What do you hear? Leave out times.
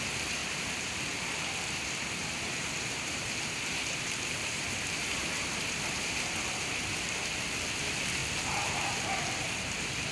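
Heavy monsoon rain pouring onto paving and the surfaces around it: a dense, even hiss that holds steady throughout.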